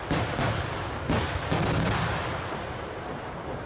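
Daylight fireworks display: a rapid barrage of aerial shells bursting, several sharp bangs about a third of a second in, around the middle and at the end, over a continuous rumble of smaller reports and their echoes.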